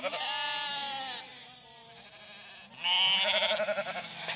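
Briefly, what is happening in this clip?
A flock of Icelandic sheep bleating in chorus, many wavering calls overlapping.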